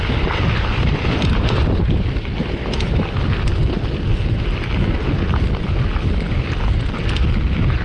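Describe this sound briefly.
Wind buffeting the microphone of a camera riding on a mountain bike, over the steady rumble of knobby tyres rolling on a gravel track. A few sharp clicks and ticks come through now and then.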